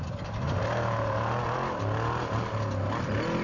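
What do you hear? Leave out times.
Off-road racing trophy truck engine revving hard, its pitch rising and falling in quick repeated swells as the throttle is worked on a rough dirt climb.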